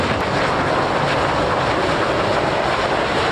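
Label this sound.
jet engine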